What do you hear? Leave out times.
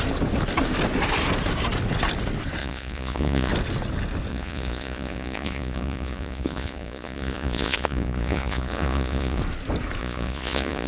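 Wind buffeting the microphone and tyre rumble from a mountain bike ridden fast down a rocky trail, with scattered knocks and rattles as the bike hits rocks.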